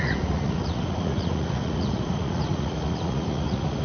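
Steady low outdoor background noise with a small bird's short falling chirps repeating about twice a second.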